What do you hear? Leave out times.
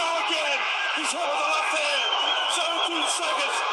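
Large arena crowd yelling and cheering without a break, many voices shouting over one another, with scattered short sharp impacts.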